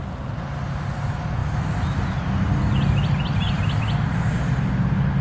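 Low rumble of approaching diesel locomotives, slowly growing louder. A small bird chirps over it, with a quick run of about eight descending notes around the middle.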